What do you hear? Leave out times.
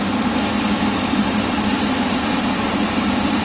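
Steady whoosh of a spray booth extractor fan running, with the hiss of a Harder & Steenbeck Infinity airbrush spraying paint; the hiss thins out briefly a few times as the trigger is eased off.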